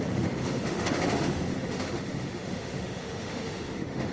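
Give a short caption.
Heavy tractor trucks pulling loaded rear-tipping dump semi-trailers drive past close by on a dirt road. There is a steady, heavy rumble of engines and tyres, with frequent clanks and knocks from the trailers.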